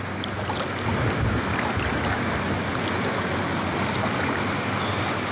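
Deep floodwater sloshing and splashing steadily as it is moved through, with a few small splashes and a faint low hum underneath.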